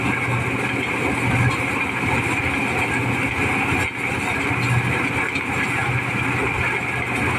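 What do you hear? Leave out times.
Mobile corn sheller running steadily under load, a continuous machine drone of engine and threshing drum while cobs are fed in and shelled kernels stream out of the chutes.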